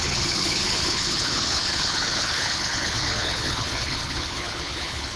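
Narrow-gauge diesel locomotive's engine running with a steady low rumble as it moves slowly past, with no clear change in pitch or loudness.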